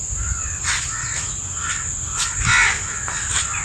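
Outdoor birds calling in short separate calls, one louder call about three quarters of the way through, over a steady high-pitched insect drone.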